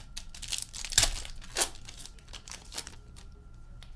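Wrapper of a 2020-21 Upper Deck Series 1 retail hockey card pack being torn open and crinkled: a run of sharp crackles, loudest about a second in and again just under two seconds in.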